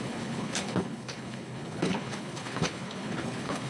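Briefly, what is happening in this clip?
Scattered light clicks and knocks of a metal outboard lower-unit bearing carrier being handled and turned on a shop towel, over a steady low hum and hiss.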